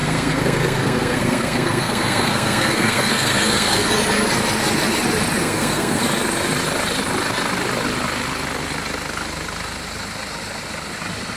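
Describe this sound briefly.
Airbus H145 twin-turbine helicopter flying over on its landing approach.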